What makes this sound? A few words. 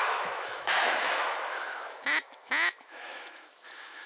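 duck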